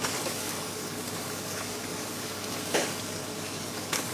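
Vegetables and fish bones sizzling steadily in a hot stockpot, sweating before any water goes in, with three short sharp knocks against the pot.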